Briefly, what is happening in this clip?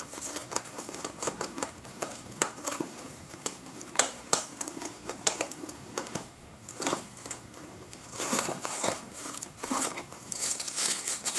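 Gerbil gnawing and shredding a cardboard box: a rapid, irregular patter of small clicks and crackles from teeth on cardboard.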